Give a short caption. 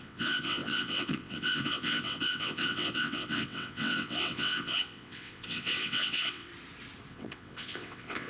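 A needle file scraping back and forth across the edge of a milled 2 mm FR4 glass-fibre panel held in a bench vise.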